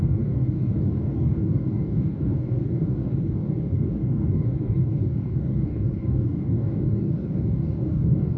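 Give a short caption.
Airliner cabin noise during descent: the jet's turbofan engines and rushing air make a constant low rumble, with a few faint, steady whining tones above it.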